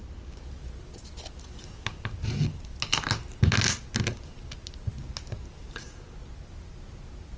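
Plastic scraper dragged across a metal nail-stamping plate in a quick run of short scratchy strokes, loudest about three and a half seconds in, scraping nail polish over and off the engraved design.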